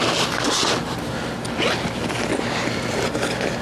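Zipper on a nylon camera bag pulled in two short strokes in the first second, followed by quieter rustling of the bag's fabric as it is handled.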